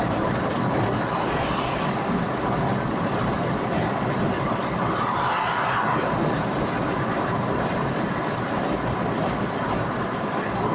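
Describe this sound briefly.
Steady road and tyre noise with engine drone, heard inside a car's cabin at motorway speed.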